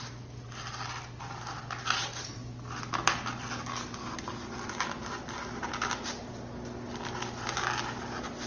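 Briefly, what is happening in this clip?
Paint marker scratching across a paper-collaged panel in short, irregular strokes as a signature is written.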